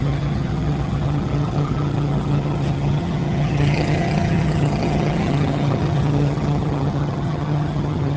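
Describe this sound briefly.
Motor-vehicle traffic rumbling and swelling as vehicles pass.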